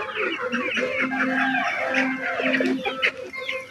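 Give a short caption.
A flock of chickens clucking continuously and faintly while they peck at feed.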